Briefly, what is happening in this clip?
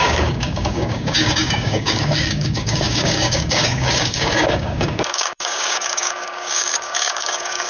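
Sandpaper rubbing back and forth on a gas water heater's pilot flame sensor in quick, repeated strokes. It is cleaning the rust and discolouration off the sensor, which the plumber blames for the heater not working.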